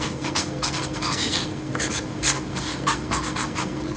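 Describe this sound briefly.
Felt-tip marker writing on lined notebook paper: faint, quick scratching strokes, one after another, over a low steady hum.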